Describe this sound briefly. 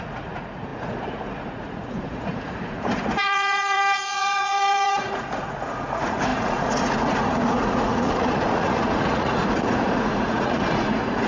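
TEP70BS diesel locomotive hauling a commuter train past.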